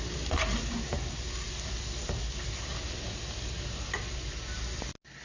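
Raw rice sizzling as it is sautéed in a pan, stirred with a metal spoon that clicks lightly against the pan a couple of times.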